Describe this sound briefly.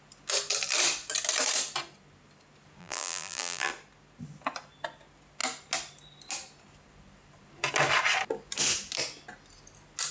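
Irregular sharp clicks and snaps of hard plastic, some coming in quick clusters: support material being broken away from a freshly printed ABS part.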